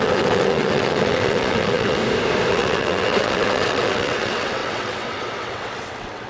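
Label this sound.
train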